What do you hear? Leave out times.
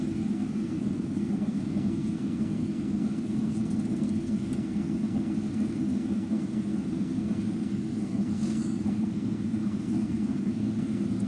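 Airliner cabin noise while taxiing: the jet engines at idle heard from inside the fuselage as a steady, unchanging low hum.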